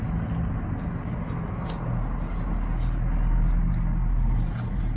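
Soft rustling of cotton macrame cord being handled and pulled into double half hitch knots, with a faint click about two seconds in, over a steady low hum.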